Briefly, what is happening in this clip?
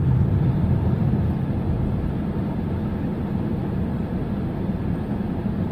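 Steady low rumble of a stationary car idling, heard from inside the cabin.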